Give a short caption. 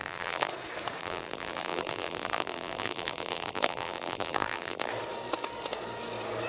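Skateboard wheels rolling over rough concrete, with several sharp clacks of the board against the ground.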